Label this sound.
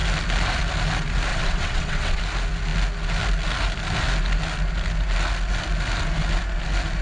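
engine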